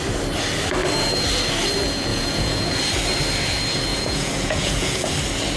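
Vegetables and chopped tomato sizzling steadily in a frying pan while being stirred with a spatula. There is one sharp knock of the spatula against the pan about half a second in, and two lighter taps near the end.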